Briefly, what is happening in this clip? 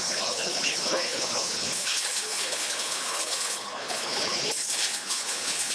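An antweight combat robot's spinning blade weapon whining at a high pitch, the whine coming and going, with scattered knocks and clatter of the small robots striking each other and the arena, over steady crowd chatter.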